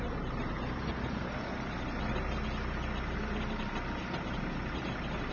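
Engines of a trailer-mounted concrete line pump and a concrete mixer truck running steadily.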